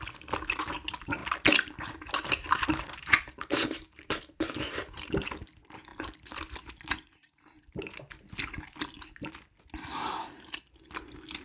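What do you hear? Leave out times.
Close-miked wet eating sounds: slurping thick, chewy sweet-potato glass noodles and spicy broth, with irregular smacking and chewing clicks.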